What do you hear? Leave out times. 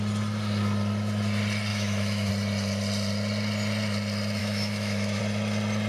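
Rayco tracked forestry mulcher's diesel engine and mulching head running hard and steadily.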